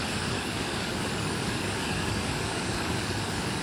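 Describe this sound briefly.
Waterfall pouring into a rocky pool and creek.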